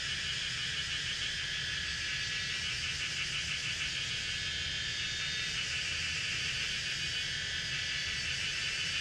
水上, 桃米里, Puli Township - Cicadas sound
In the woods, Cicadas sound
Zoom H2n MS+XY
Puli Township, 水上巷